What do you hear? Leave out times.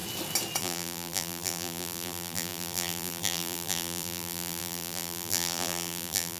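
Chopped onions sizzling in a little oil in a metal kadai, stirred with a metal spatula that scrapes and clicks against the pan at irregular intervals.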